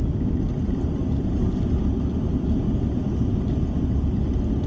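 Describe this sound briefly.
Passenger jet cabin noise during takeoff and initial climb, heard from inside the cabin: a loud, steady low rumble of the engines and rushing air that holds even throughout.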